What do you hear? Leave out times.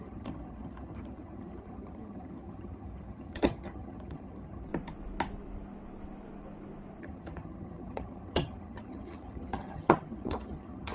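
Small metal parts of a Daiwa Seiko Coronet 5 reel's side plate being handled with a thin screwdriver: faint fiddling.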